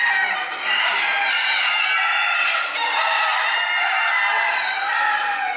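Many chickens calling at once, roosters crowing over one another with clucking mixed in, a dense chorus that never stops.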